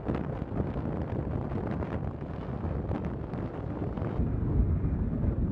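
Wind buffeting the microphone over a steady low rumble, with a few faint distant thuds in the first seconds. About four seconds in, the sound turns deeper and duller and a little louder.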